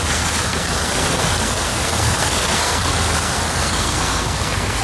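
Steady rush of water spraying from a car's wheels as it ploughs through deep floodwater on the road, with a low engine hum underneath.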